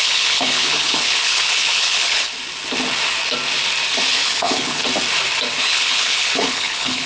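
Sardines in chilli sambal sizzling in hot oil in a wok, stirred gently with a wooden spatula that scrapes and knocks against the pan every second or so. The sizzle dips briefly about two seconds in.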